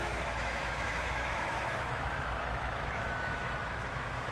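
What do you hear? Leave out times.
Charter buses pulling away with a steady low engine rumble, their horns giving short toots in groups.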